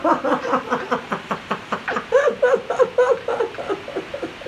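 A woman laughing hard: a long fit of quick, repeated laughs, several a second, that tails off near the end.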